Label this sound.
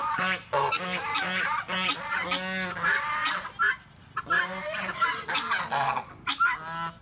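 goose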